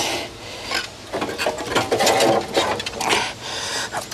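Metal hand tools clicking, rattling and scraping irregularly against a car's headlight assembly as a stuck headlight plug is worked at.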